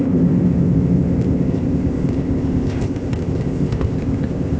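Steady low drone of an airliner cabin in flight, with a few faint clicks and rustles of a cardboard meal box being handled.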